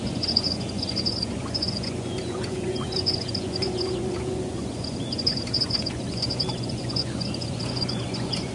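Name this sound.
insects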